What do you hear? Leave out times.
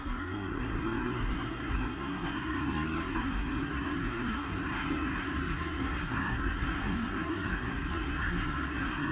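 Husqvarna enduro dirt bike engine, heard on board, revving up and down again and again as the rider works the throttle and gears along a trail, with brief lulls where the throttle is closed.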